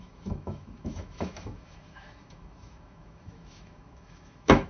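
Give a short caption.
Claw hammer striking a wooden board, driving the platform down onto tight-fitting wooden dowels. A few soft knocks of the board being worked into place come first.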